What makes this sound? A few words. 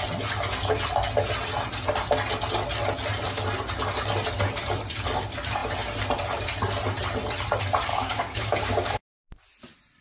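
water tap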